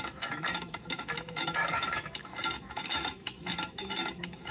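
Wooden beads clacking and rattling as they are pushed along the wires of a toddler's bead-maze toy: many quick, irregular clicks, with a denser rattle about two seconds in.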